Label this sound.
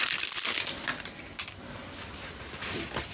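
packaging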